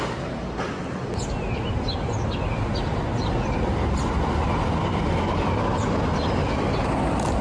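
Vehicle rumble that grows slowly louder, with repeated short, falling bird chirps over it.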